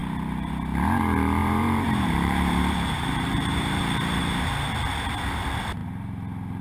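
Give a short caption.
2008 Harley-Davidson Nightster 1200's V-twin engine through a Vance & Hines Blackout 2-into-1 exhaust while riding.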